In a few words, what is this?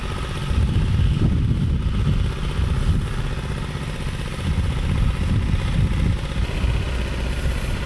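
power trowel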